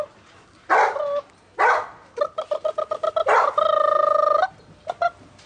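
German Shepherd puppies yelping and whining in short high calls, one rising in pitch. Midway comes a quick run of squeaks, about eight a second, then a long steady squeal of about a second, and near the end two short chirps.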